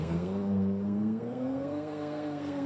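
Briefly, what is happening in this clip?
BMW E36 3 Series rally car engine: the revs fall as the car slows through a turn.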